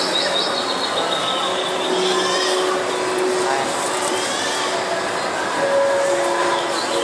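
Steady background hubbub of a busy indoor public space: indistinct voices and general room noise, with no one sound standing out.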